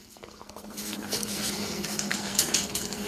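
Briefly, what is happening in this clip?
Cats chewing food from bowls on a tiled floor: a stream of small irregular clicks.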